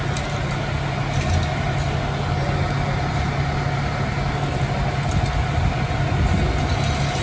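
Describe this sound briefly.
Fire trucks' diesel engines running at idle: a steady low hum, with a few light clanks of equipment now and then.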